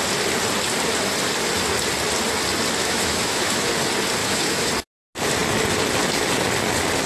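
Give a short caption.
Heavy downpour drumming steadily on clay roof tiles and splashing on the wet ground, a dense even hiss.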